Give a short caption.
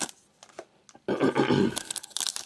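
Foil wrappers of Panini NASCAR trading card packs being torn open and crinkled by hand, in several crackling bursts with short pauses between them.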